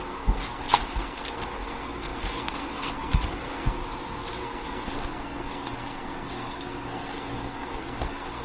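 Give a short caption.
Bagel dough being pressed, folded and rolled by gloved hands on a stainless steel table.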